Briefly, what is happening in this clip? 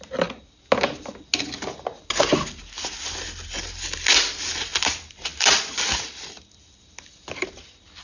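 A grey plastic packaging bag being handled and torn open by gloved hands: irregular crinkling and rustling.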